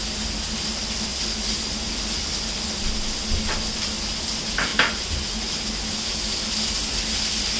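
Chopped onions sizzling in hot mustard oil in a pan, over a steady hum. A few sharp knocks of a bowl and spoon come about two and a half to four and a half seconds in.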